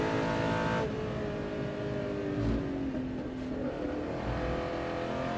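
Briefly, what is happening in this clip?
Onboard engine sound of historic racing cars at speed.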